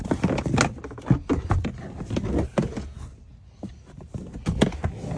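Irregular knocks, thumps and scraping as a stiff rubber all-weather floor mat is pushed and worked into a car's second-row footwell. The knocks ease off for a moment a little past halfway, then pick up again with a louder one near the end.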